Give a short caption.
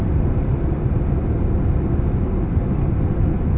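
Cabin noise inside a Boeing 767-300 on final approach: a steady low roar of the engines and the airflow, heard through the fuselage.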